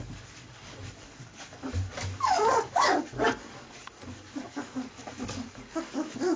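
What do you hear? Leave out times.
Three-week-old golden retriever puppies squealing and whimpering as they jostle one another to nurse from their mother, with scattered short clicks.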